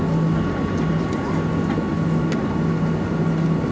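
Jet airliner cabin noise while taxiing: the engines running at low power with a steady hum and rumble, and a low drone that pulses evenly.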